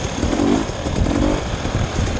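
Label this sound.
dirt bike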